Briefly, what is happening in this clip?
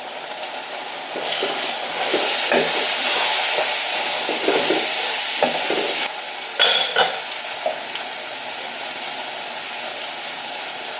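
Pumpkin and chickpea curry sizzling in an unglazed clay pot, with a spoon stirring and knocking against the pot.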